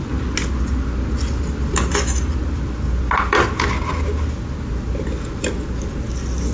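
Light metallic clicks and clinks as thin metal plates are handled and set against the core of a coil, with a sharper double clink about halfway through.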